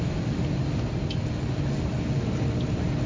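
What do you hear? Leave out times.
Steady cabin noise inside an Airbus A330-200 airliner parked at the gate: a low, even rumble with a constant hum.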